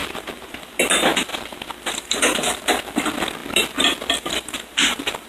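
Metal forks tapping and scraping on dinner plates, a faint, scattered string of light clicks.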